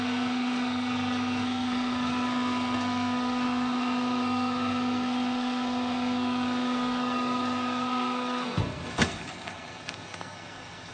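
Vertical hydraulic cardboard baler's power unit, an electric motor driving a hydraulic pump, running with a steady hum as the press plate retracts upward off a finished bale. The hum cuts off about eight and a half seconds in, and two sharp clunks follow.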